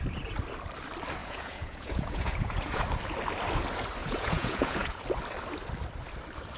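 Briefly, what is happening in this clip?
Sea surf washing in a swelling rush, with wind buffeting the microphone.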